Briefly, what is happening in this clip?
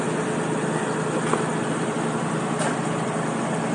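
Concrete pump truck's engine running steadily while its boom places concrete.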